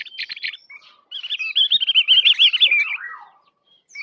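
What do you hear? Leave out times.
Ovior (opior) white-eye singing.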